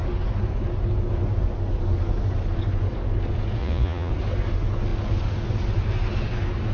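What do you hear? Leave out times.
A steady low rumbling noise with a faint held tone underneath.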